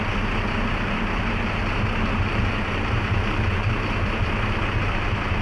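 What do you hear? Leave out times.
Bus engine idling steadily, an even low rumble.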